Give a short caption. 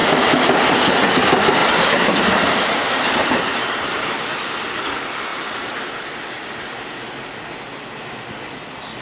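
R160 subway train pulling out of the station and accelerating past.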